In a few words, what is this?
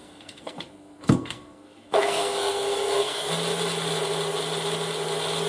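stand mixer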